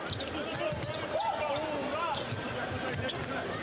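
Game sound in a basketball arena: crowd noise with a basketball bouncing on the hardwood court, heard as scattered short sharp knocks.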